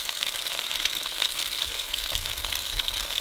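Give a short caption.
Skewers sizzling in a metal baking tray over a charcoal fire: a steady hiss laced with many small crackles and pops.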